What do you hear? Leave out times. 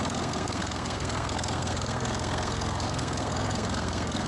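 Curtiss OX-5 water-cooled V8 aero engine of a 1928 Command-Aire biplane running steadily on the ground, its propeller turning.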